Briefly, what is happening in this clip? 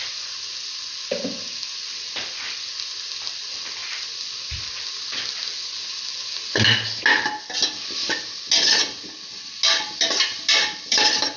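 Potato cubes and spices frying in a steel pot with a steady sizzle.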